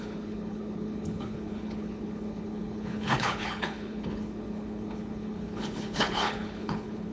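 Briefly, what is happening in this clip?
Kitchen knife cutting raw chicken wings in two on a wooden cutting board: about four short bouts of the blade rasping through the wing and scraping against the wood, over a steady low hum.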